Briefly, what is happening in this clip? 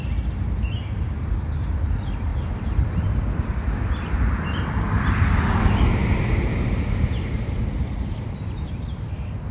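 Outdoor ambience: a steady low rumble with small birds chirping on and off.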